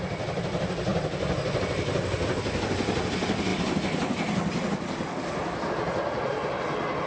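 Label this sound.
steam train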